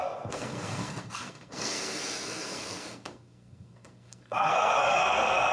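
A man breathing hard during split-squat reps: a long breathy exhale fades out, a hissing breath in comes about two seconds in, and after a second's pause another long exhale begins. The breath is paced with the movement, in on the way down and out while driving up.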